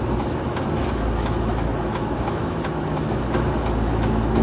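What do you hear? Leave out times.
Steady road and engine noise inside a car's cabin at highway speed.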